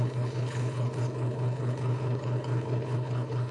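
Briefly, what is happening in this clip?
Hegner Multicut 2S scroll saw running with a steady hum and a fast, even pulse from the reciprocating blade, with a hiss at times as the blade cuts through the wood.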